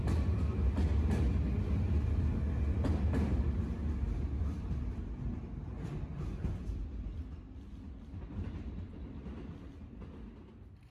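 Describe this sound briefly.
Tsurumi Line 205-series electric commuter train pulling out and accelerating away.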